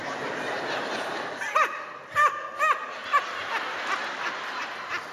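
Audience laughter, a dense crowd sound throughout, with a few short high-pitched laughs standing out in the middle.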